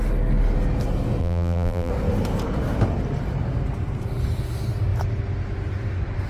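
Ponsse Wisent forwarder's diesel engine idling with a steady low hum, with a few light knocks about a second, three and five seconds in.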